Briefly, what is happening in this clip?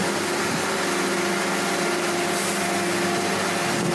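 Heavy crane machinery running steadily during a lift, an even drone with a constant low hum.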